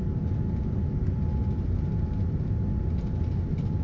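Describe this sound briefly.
Cabin noise of a Boeing 787-10 on final approach with flaps extended: a steady low rumble of airflow and engines, with a steady hum running through it.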